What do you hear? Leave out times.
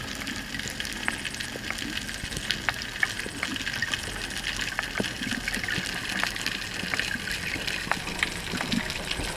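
Underwater ambience picked up through a camera housing on a speargun: a steady hiss with faint scattered crackling clicks.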